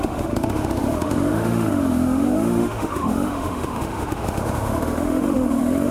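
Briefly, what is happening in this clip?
Dirt bike engine running on a trail ride, its revs rising and falling with the throttle.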